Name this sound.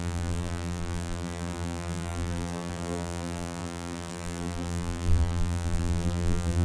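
thunderstorm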